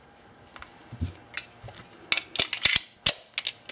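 Metallic clicks from handling a Colt 1911 pistol. First come a few faint clicks as a grip screw is snugged down with a spent cartridge case, then a quick run of sharp clicks in the last second and a half as the pistol is picked up and handled.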